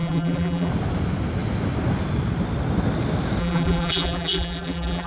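Road traffic driving across a wet level crossing: a steady wash of passing car and tyre noise. About four seconds in come two short high-pitched chirps, a third of a second apart.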